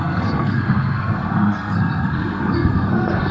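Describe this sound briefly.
Scattered sharp small clicks and taps from the soldering iron and hands working a capacitor's leads loose on an amplifier circuit board, about six in all, over a steady low background noise.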